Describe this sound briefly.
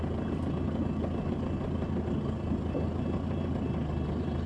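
A boat's engine running steadily at low revs.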